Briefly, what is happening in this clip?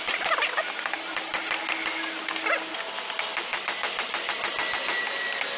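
Hand hammer striking red-hot leaf-spring steel on a steel anvil.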